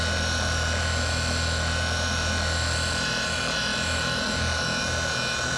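Electric random orbital polisher with a thin denim pad running against automotive paint with a one-step polish, cutting down haze and orange peel in the clear coat. A steady motor hum with a high whine; from about halfway the low drone swells and fades in a slow regular pulse.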